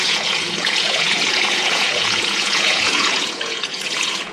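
Diesel fuel pouring from a jerrycan into a backhoe loader's fuel tank, a steady splashing trickle that eases briefly near the end.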